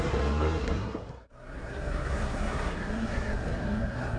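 Motorcycle engine running, heard on a rider's camera with wind noise; after a brief drop-out about a second in, the engine note sinks slightly and then holds steady.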